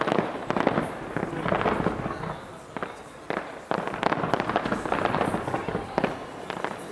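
Fireworks going off in a dense, continuous barrage of bangs and crackling pops.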